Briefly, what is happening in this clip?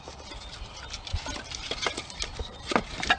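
Short peeled wooden poles clattering and knocking together as they are laid side by side across a log frame.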